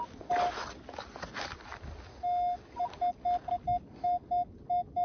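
Minelab Equinox 900 metal detector giving its target tone over a buried object: one longer beep, then a string of short, repeated beeps at the same pitch as the coil is swept back and forth over a high-conductor signal reading in the high 70s.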